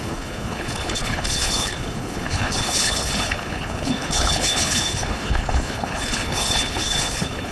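Spinning reel whirring in four short spurts of about a second each as line is cranked in on a hooked fish. A low thump about halfway through.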